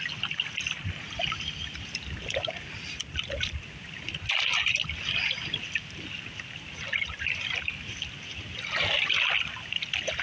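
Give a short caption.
Water trickling and splashing off a fishing net as it is hauled by hand out of the river into a small wooden boat. The drips and splashes come irregularly.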